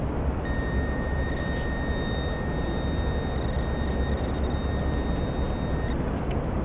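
Garrett Pro-Pointer AT pinpointer sounding a steady high tone for about five seconds after a short break, then cutting off: the probe is held right over a metal target in the dug sand. A low steady rumble runs underneath.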